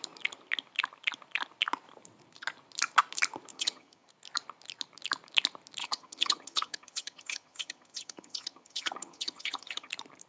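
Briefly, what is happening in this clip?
Close-miked ASMR mouth sounds: rapid, irregular wet clicks and smacks of lips and mouth, in runs with a few short pauses.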